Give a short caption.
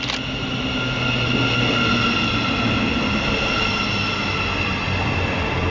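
Electric multiple-unit train coming into the station with its brakes squealing in several steady high tones over the rumble of the wheels.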